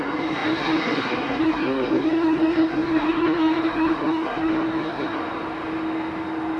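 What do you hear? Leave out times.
Airbus A330-300's General Electric CF6-80E1 turbofan engines running at low taxi power.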